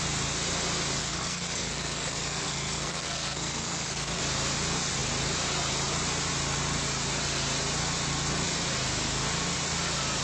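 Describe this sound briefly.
Petrol-engined 'New Rail Cutter' rail saw running under load, its abrasive cut-off wheel grinding through a steel rail. The sound is a loud, steady mix of small engine and grinding.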